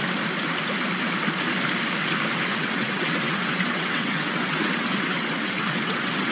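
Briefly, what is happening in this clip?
Steady rain, an even unbroken hiss of falling water with no separate drops or breaks standing out.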